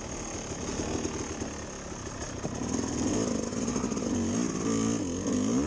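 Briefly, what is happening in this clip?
Dirt bike engine running under way, revving up and easing off again and again, its pitch rising and falling with the throttle. A steady high-pitched whine sits underneath throughout.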